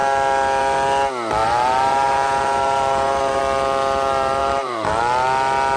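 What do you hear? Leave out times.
Large two-stroke chainsaw running at high revs through a log.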